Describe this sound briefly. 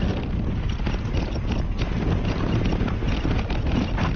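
Wind rushing over the microphone of a camera riding on a mountain bike at speed down a dirt singletrack, with many small clicks and rattles from the tyres and bike over stones and roots.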